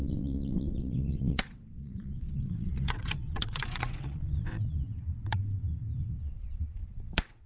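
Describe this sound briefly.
Wind rumbling steadily on the microphone, broken by sharp cracks of .22 LR rifle shots from a CZ 455 Varmint firing Eley Force high-velocity rounds.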